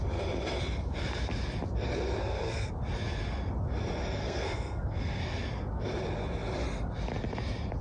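A hiker breathing hard close to the phone's microphone, breaths in and out following each other rhythmically, over a steady low rumble.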